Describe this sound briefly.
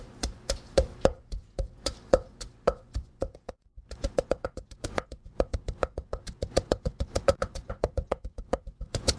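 A pestle pounding peanuts in a mortar.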